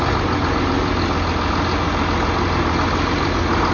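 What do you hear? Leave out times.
John Deere 4560 tractor's six-cylinder diesel engine running steadily as the tractor is driven across grass.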